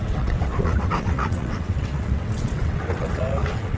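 An Alaskan malamute panting softly, close to the microphone.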